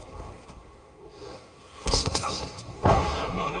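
A short flurry of boxing gloves landing about two seconds in, then one heavy thud a second later, the loudest sound, as a boxer drops onto the ring canvas. The fall is a slip, not a knockdown.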